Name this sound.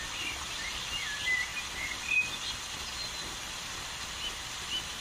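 bird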